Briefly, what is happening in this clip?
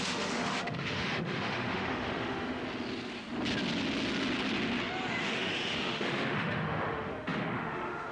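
Film battle sound: repeated explosions and gunfire, with people screaming and shouting as they flee.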